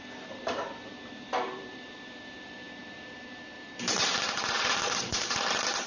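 MIG welder tack welding steel frame rails: the arc crackles in a burst of about two seconds starting about four seconds in, with a brief break in the middle. Before it come two faint taps.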